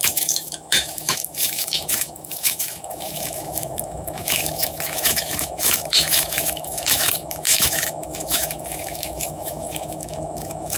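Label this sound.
slime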